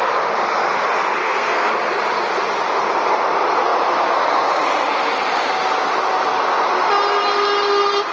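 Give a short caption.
Boeing 747-8's four jet engines at takeoff power.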